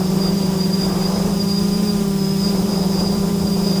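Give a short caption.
FPV multirotor drone's electric motors and propellers heard from the onboard camera: a steady hum with a thin high whine over it, holding nearly the same pitch while the drone hovers.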